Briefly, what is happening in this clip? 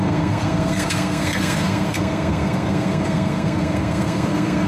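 110-ton CT8 CNC hydraulic press brake running, its hydraulic pump giving a steady hum.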